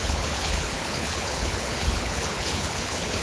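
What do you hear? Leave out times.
Steady rain falling on a clay-tile roof and leafy shrubs: an even, unbroken hiss of many drops.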